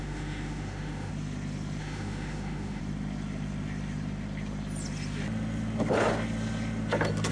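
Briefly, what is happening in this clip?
Kubota BX23S compact tractor's three-cylinder diesel engine running steadily.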